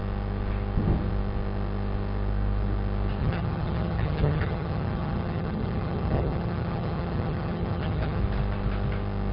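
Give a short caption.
Steady electrical hum, with a few faint clicks scattered through.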